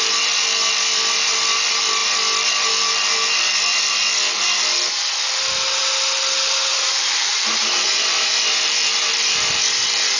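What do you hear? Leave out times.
Corded electric drill with a sanding disc running continuously as it grinds the edges of a wooden box.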